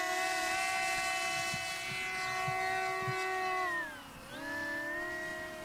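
Twin brushless electric motors and propellers of a HEE WING T-1 Ranger RC wing whining at high throttle, a steady pitched drone. About four seconds in, the pitch dips and the sound drops away briefly, then comes back slightly lower and fainter.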